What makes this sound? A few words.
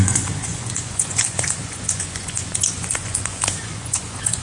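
monkey grooming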